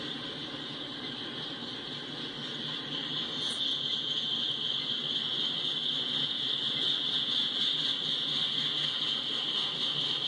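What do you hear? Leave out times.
Autorack freight cars rolling past on steel wheels with a steady rumble and a continuous high-pitched metallic squeal from the wheels on the rails.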